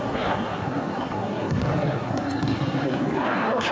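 Voices of players and onlookers echoing in an indoor sports hall, with a few sharp thuds of a futsal ball being kicked and bouncing on the hard floor, the loudest near the end.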